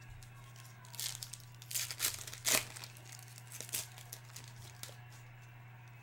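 A foil trading-card pack (2015 Panini Prizm baseball) being torn open and crinkled by hand: a string of crackling rips between about one and four seconds in, over a steady low hum.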